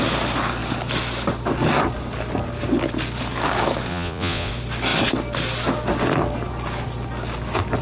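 Soapy sponges squeezed and pressed in sudsy bathwater, giving wet squelching squishes. The loudest come about two seconds in and twice more around five and six seconds in.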